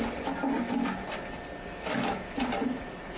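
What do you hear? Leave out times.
Hard parts being handled and worked inside a toilet tank.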